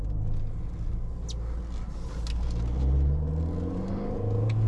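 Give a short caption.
Mini One R50's 1.6-litre four-cylinder petrol engine heard from inside the cabin while pulling away at low speed: the revs rise and fall several times as it is shifted through the gears, over a steady low rumble.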